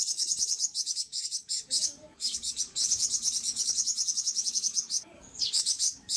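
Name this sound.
cisticola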